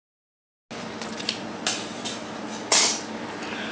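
Scissors snipping paper: after dead silence for about the first second, a few short sharp snips, the loudest about three seconds in.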